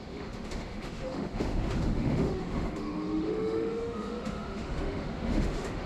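Inside an electric city bus: low road rumble and light rattles, with the electric drive's whine rising slowly in pitch through the second half as the bus gathers speed.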